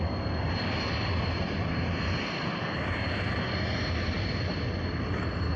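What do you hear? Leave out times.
Avro RJ85 with its four Honeywell LF507 turbofans running at low taxi power.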